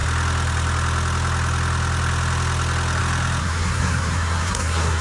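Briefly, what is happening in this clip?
1962 Land Rover Series 2A's 2.25-litre four-cylinder diesel engine idling steadily just after a cold start.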